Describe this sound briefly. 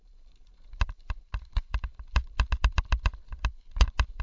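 Mountain bike riding fast downhill over gravel and dirt trail: the tyres crunch and the bike and camera mount rattle over every bump, over a low wind rumble on the microphone. A thin high tone runs through much of the ride.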